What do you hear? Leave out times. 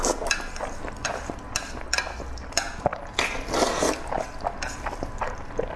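Close-miked slurping and chewing of noodles: about a dozen long slurps, with chopsticks clicking and scraping against a metal pan.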